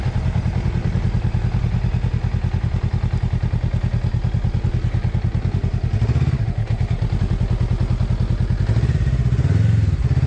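Motorcycle engine running at low speed with a rapid, even exhaust pulse, swelling briefly about five and a half seconds in and again around nine and a half seconds in.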